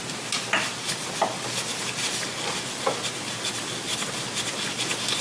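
Mostly quiet, with a few short, sharp clicks and light handling noises as a gloved hand works parts in a car's engine bay, lifting a part aside and snapping a cable out of its holder.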